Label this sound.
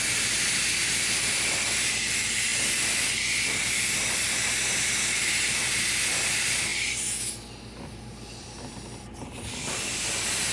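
airbrush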